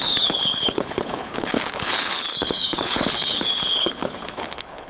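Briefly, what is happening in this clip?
Fireworks show: cakes firing a dense run of bangs and crackle, with many short falling whistles overlapping one another.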